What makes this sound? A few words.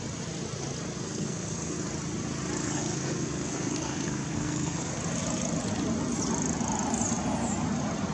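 traffic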